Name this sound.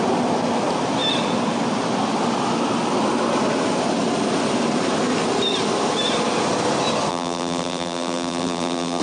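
ambient noise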